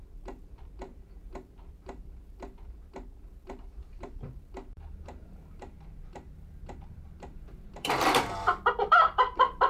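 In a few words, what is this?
cuckoo clock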